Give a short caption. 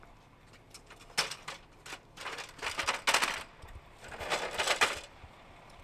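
Fire-service ground ladder clattering and scraping as it is handled.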